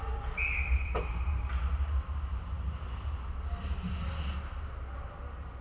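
An ice hockey referee's whistle blows once, a short steady blast about half a second in, followed by a sharp knock. A low rumble of rink noise runs underneath.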